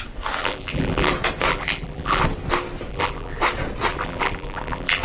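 Close-up eating sounds: a raw onion bitten and crunched, then chewing, heard as a run of short, irregular crunches and mouth clicks, a few a second.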